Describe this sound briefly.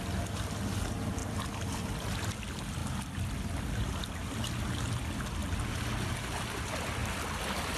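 Small waves washing and foaming over shoreline rocks, a steady rushing of water, with wind buffeting the microphone in a low, fluctuating rumble.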